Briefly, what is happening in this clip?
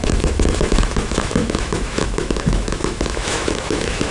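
Handling noise on the microphone.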